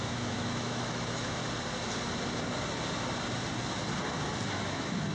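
2008 Ford F-150's 5.4-litre V8 idling steadily, heard from behind the truck, with a steady low hum over a rushing hiss. It gets a little louder near the end.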